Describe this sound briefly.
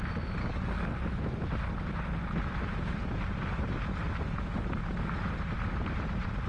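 Steady wind rumble on the microphone mixed with the tyre noise of a bicycle rolling along a wet gravel trail.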